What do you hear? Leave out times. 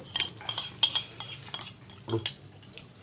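Plates and a serving spoon clinking as people eat.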